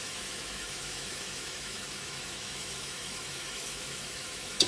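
Lamb neck pieces sizzling steadily in hot ghee in a pot. Two sharp clicks come near the end.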